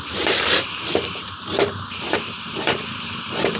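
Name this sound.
knife chopping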